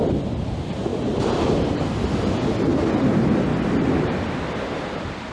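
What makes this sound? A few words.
surf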